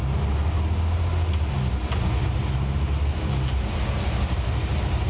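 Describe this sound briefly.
Scania N94UD OmniDekka double-decker bus under way, heard from the upper deck.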